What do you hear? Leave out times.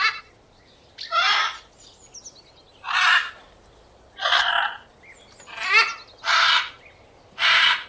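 Parrot squawking.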